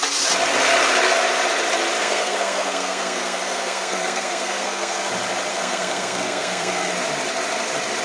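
1999 Honda CR-V's 2.0-litre four-cylinder engine, its cylinder head freshly rebuilt, cranking briefly and catching about half a second in, then running at a steady idle that eases down slightly. It is a cold start after a second valve adjustment.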